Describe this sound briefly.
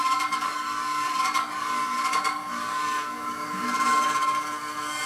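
CNC router spindle whining steadily as a thin end mill cuts a block of Cibatool polyurethane tooling board.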